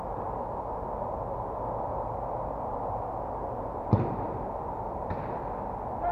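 Steady background noise, with one sharp thud about three and a half seconds in, a fainter knock a second later, and a brief pitched call near the end.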